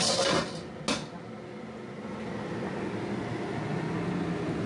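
Lid of a soup pot being taken off: a short clatter as it comes free, then one sharp clack about half a second in as it is set down. After that a steady hum.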